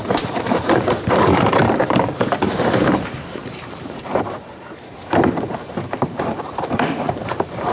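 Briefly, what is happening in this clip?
Plastic front fender liner of a Volkswagen GTI being slid and pushed into place.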